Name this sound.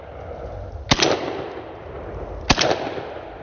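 shotgun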